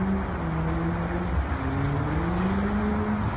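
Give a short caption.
All-wheel-drive electric trike with three hub motors riding on packed snow: a low motor hum that wavers up and down in pitch over a steady rushing noise.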